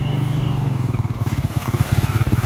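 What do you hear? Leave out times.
Honda ATV's single-cylinder engine running as the four-wheeler drives across the lake ice toward the listener, growing louder as it approaches. The engine note dips and rises a little along the way.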